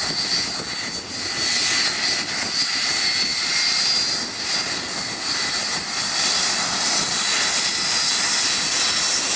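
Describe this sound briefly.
Twin jet engines of a Boeing 757 airliner at taxi power.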